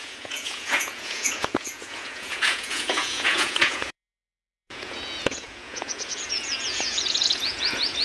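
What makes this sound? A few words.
birds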